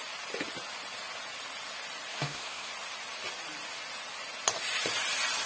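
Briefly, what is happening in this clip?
Onion-tomato masala with spice powder frying in a metal kadai.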